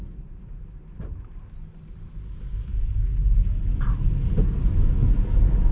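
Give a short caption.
Road and tyre noise on wet pavement inside the cabin of a Tesla Model S Plaid. It is subdued while the car creeps along slowly, with a few soft knocks.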